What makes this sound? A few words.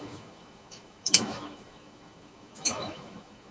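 computer mouse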